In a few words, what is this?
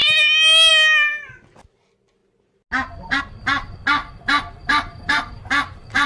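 cat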